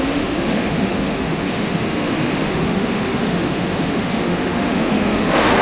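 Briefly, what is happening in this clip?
Steady industrial roar of smelter machinery in a large steel hall.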